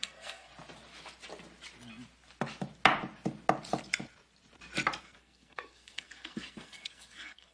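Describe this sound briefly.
Knife and fork clinking and scraping on a plate as a steak is cut, with scattered small knocks of dishes on a table.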